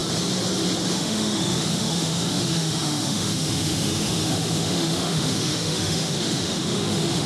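Dirt-track race cars running at speed around the track, their engines a loud, steady drone.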